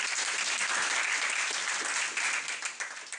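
A roomful of people applauding, many hands clapping together; the clapping dies away and stops shortly before the end.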